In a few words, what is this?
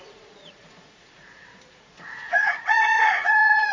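rooster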